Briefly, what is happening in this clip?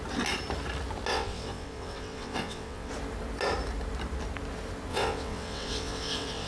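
Metal tripod microphone stand being handled and adjusted: its tubes, clamps and legs clink and knock against each other and the tile floor in a scattering of sharp, separate clicks.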